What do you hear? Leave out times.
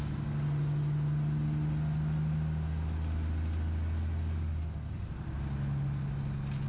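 Heavy truck's diesel engine heard from inside the cab while driving, a steady low drone whose pitch changes a few times as the driver shifts through a 13-speed manual with a twin-stick auxiliary shifter.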